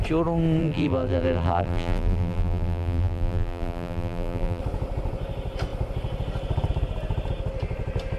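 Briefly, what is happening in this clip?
Motorcycle engine running steadily at low road speed, heard from the rider's seat.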